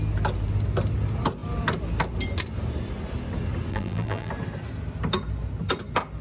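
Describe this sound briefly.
Irregular metallic clicks and clinks of a hand wrench working bolts on a car's suspension from underneath.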